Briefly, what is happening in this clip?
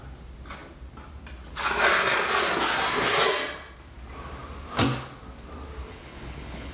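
6-inch steel taping knife scraping wet Hydroban liquid waterproofing over fabric tape at the base of a shower wall, squeezing out the excess.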